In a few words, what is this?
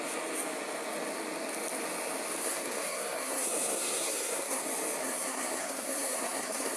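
gas torch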